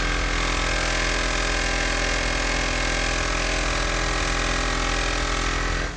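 Car engine idling steadily with a strong low rumble, cutting off abruptly near the end.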